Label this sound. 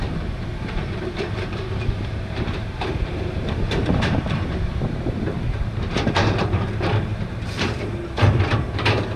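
construction machinery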